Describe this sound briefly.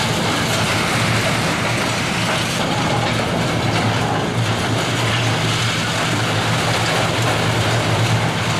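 High-reach demolition excavator's diesel engine running steadily under load, with concrete and metal debris crashing and scraping as the arm tears into the structure.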